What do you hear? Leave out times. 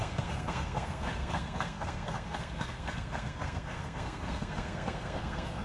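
Freight wagons (tank cars, open wagons and grain hopper cars) rolling past at speed. It is a steady loud rumble with a continuous run of wheel clicks on the rails.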